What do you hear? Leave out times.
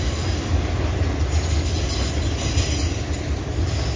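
Loaded rail train rolling past with a steady low rumble.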